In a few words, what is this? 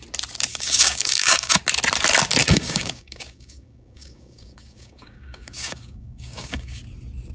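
card pack wrapper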